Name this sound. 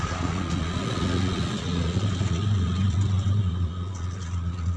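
paper wrapper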